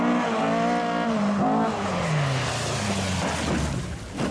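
Historic rally car's engine revving hard, its pitch gliding down about halfway through as the car passes close by, with gravel hissing from the tyres. A short sharp crack comes near the end.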